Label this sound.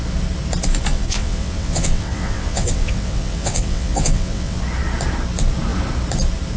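computer mouse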